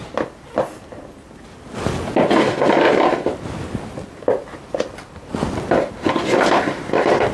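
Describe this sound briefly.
Fireworks stars being set by hand into a paper shell half of a large shakudama firework: scattered small clicks as the pellets knock against each other and the shell.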